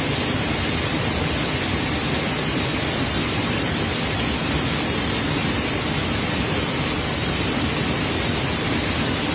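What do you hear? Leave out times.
Steady, unbroken rush of a narrow waterfall falling down a rock face and splashing into a pool.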